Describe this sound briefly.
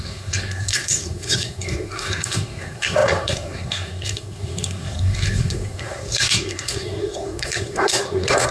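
Irregular sharp clicks and snaps of hard plastic as a Nokia 1209's housing and keypad parts are handled and pried apart with a thin metal tool.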